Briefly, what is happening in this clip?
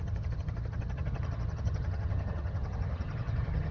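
Robinson R44 Raven II helicopter hovering close to the ground: the rapid, even chop of its two-bladed main rotor over the steady drone of its six-cylinder Lycoming piston engine. The level rises and falls a little as it manoeuvres.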